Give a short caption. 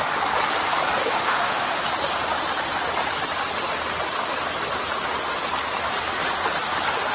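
Mountain torrent cascading over rocks into a pool: a steady rush of falling and splashing water.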